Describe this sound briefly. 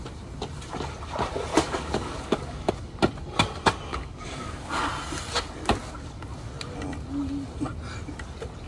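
Burpees and push-ups on push-up handles on a concrete patio: scattered light knocks and taps of the handles and body movement.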